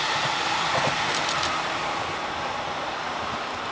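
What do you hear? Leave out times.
JR East 211 series electric multiple unit approaching and passing at speed: the rumble builds.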